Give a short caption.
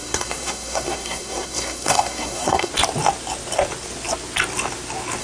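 Close-up chewing of a mouthful of fermented skate, with irregular crunches and wet clicks as the tough cartilage-like bones are bitten through.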